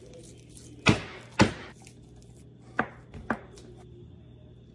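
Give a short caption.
Kitchen food-prep sounds.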